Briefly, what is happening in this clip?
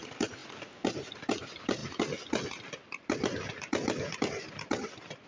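Fireworks going off.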